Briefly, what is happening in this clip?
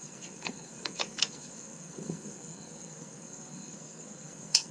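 Steel parts of an SKS rifle clicking and clattering as they are handled during reassembly.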